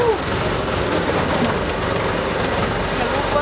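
Motorboat engine running steadily, with faint voices near the start.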